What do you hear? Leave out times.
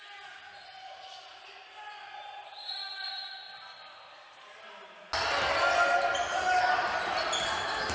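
Live basketball game sound from the court: a ball bouncing and voices echoing in a large hall, across several short clips.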